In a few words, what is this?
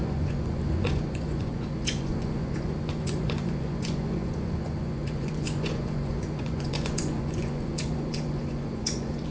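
eating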